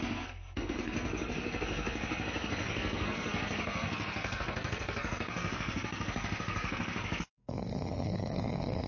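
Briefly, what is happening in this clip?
Excavator engine running.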